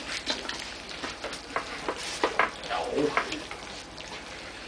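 A litter of puppies eating their first soft food from a bowl: wet, irregular smacking and lapping clicks from several mouths at once.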